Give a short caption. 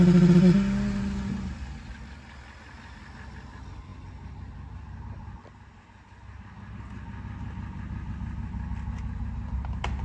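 Ford F-150 SVT Lightning's 5.4 L supercharged V8 running.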